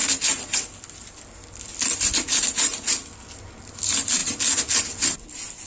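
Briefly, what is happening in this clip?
Kitchen knife finely chopping spring onions on a wooden cutting board.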